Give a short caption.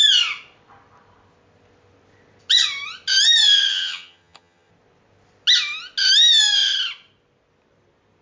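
A bird of prey calling.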